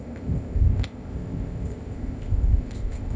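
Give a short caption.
Mercedes-Benz eCitaro electric city bus heard from inside: a steady low hum.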